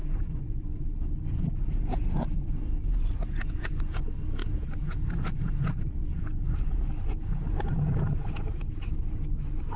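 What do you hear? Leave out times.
Small scissors snipping into a rubber balloon packed with water beads, played backwards.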